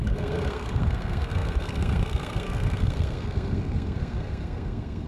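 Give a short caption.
Dinghy outboard motor running as the inflatable tender crosses open water.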